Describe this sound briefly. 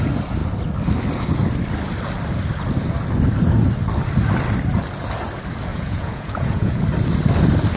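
Wind buffeting the microphone in an uneven low rumble, with small waves lapping at the shore underneath.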